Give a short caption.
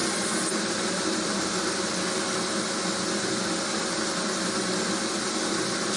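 Belt grinder running, its abrasive belt grinding a steel knife blade: a steady machine hum under a continuous hiss.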